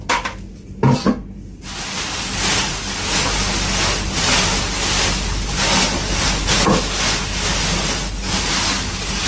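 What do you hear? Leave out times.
A few sharp knocks.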